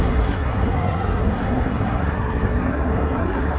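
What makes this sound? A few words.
slingshot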